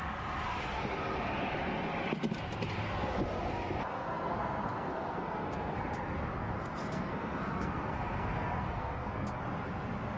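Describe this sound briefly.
Steady rumble of road traffic mixed with wind.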